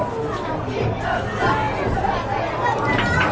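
Indistinct chatter and calls from the crowd and sidelines at a high school football game: many voices overlapping, getting louder just before the end as the play is run.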